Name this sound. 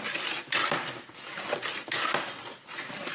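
mechanism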